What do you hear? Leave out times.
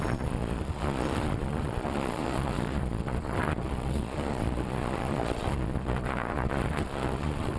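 Wind buffeting a camera on the trolley pole of a moving electric tram, mixed with rumble and rattling vibration carried up the pole from the running tram, with irregular crackles and clatters.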